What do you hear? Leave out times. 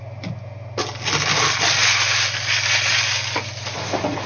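A steady low electrical hum.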